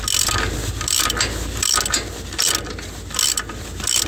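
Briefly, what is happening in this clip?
Ratchet wrench working on the boom's bolts.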